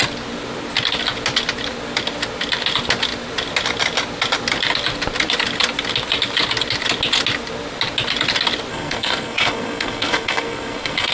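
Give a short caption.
Computer keyboard typing, faint, in quick runs of key clicks broken by short pauses.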